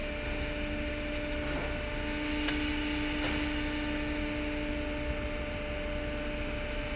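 Steady machinery hum, one constant low tone with its overtones over a low rumble, with a couple of faint clicks about three seconds in.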